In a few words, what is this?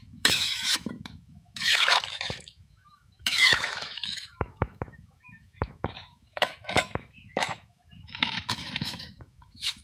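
water pouring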